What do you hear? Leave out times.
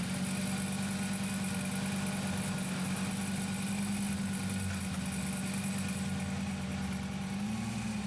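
Lamborghini Gallardo's V10 engine running at a steady idle, loud.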